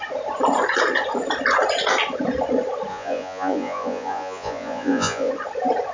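Shallow creek water gurgling close to the microphone, with a few sharp clicks.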